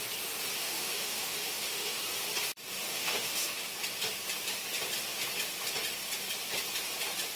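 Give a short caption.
Circular sock-knitting machines running: a steady, dense high-pitched clatter and hiss of the needles.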